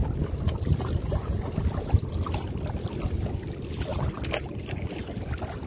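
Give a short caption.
Paddling a kayak through calm backwater: small irregular splashes and drips from the paddle, over a steady low rumble of wind on the microphone.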